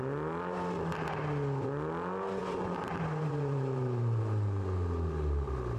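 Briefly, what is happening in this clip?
Toyota GR Supra's 2.0-litre turbocharged B48 four-cylinder revved repeatedly through a Fi Exhaust valvetronic cat-back, the pitch rising and falling with each rev.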